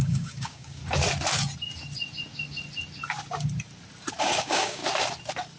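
Carry bag rustling and crinkling in several short bursts as hands of green bananas are handled and put into it. A bird gives a brief run of quick high chirps a little after the start.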